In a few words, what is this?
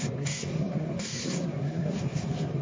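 paint sprayer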